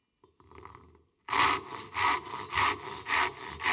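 Japanese ryoba pull saw ripping down along the grain of white oak, its rip teeth cutting fast. A steady run of rasping saw strokes, about two a second, begins about one and a half seconds in, after a short near-quiet pause with faint handling.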